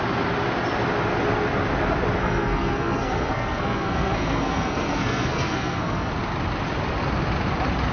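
Steady city street traffic as buses pass close by: a NAW BT-25 electric trolleybus and a diesel minibus, with a few short hisses.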